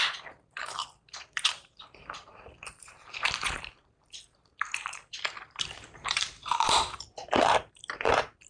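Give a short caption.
Close-miked eating.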